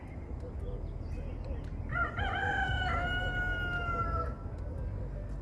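A rooster crows once, about two seconds in: a long call of roughly two seconds that wavers at its start and then holds a drawn-out, slightly falling note.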